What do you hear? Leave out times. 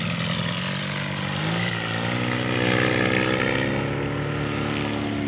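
Valach VM120B2 twin-cylinder two-stroke engine of a large-scale model Fokker Eindecker, running at speed with a 30x12 propeller.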